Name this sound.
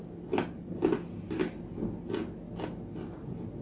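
chewing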